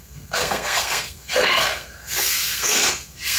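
A person breathing audibly, about five short breaths in and out in quick succession.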